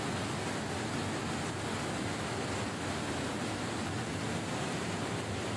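Small mountain waterfall pouring over rocks close to the microphone: a loud, steady rush of white water.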